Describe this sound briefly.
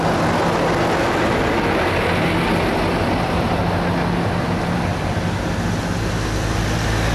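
A convoy of heavy lorries drives past one after another, their diesel engines running, the sound swelling as each truck passes.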